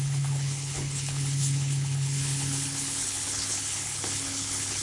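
Meat sizzling steadily on a hot barbecue grill, with a low steady hum underneath that partly drops away about three seconds in.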